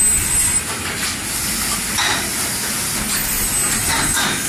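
Automatic towel sewing machines running in a workshop: a steady mechanical din, with short hisses about two seconds in and again near the end.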